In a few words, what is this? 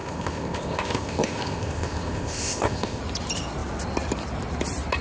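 tennis ball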